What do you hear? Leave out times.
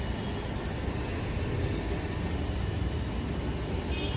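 Steady low rumble of road traffic with several short horn toots and a few light clicks.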